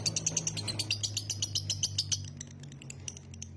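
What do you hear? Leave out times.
Fischer's lovebird chattering in the long, fast, unbroken 'konslet' style (ngekek panjang).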